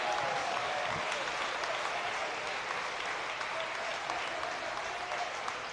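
Congregation applauding, with a few voices calling out faintly, the clapping slowly dying down.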